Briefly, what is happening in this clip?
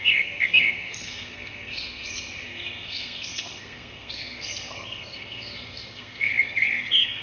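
Birds chirping and calling in quick runs of short, high notes, louder in a few bunches.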